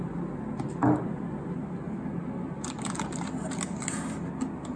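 Items being handled in a cardboard box: a brief knock about a second in, then a cluster of small clicks and rustles as plastic-bagged hardware and tools are moved about.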